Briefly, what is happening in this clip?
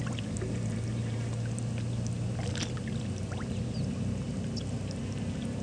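Outdoor bush ambience.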